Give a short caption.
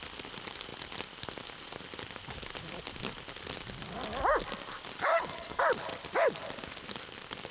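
A dog barking at a protection-work decoy standing still in front of it, guarding him.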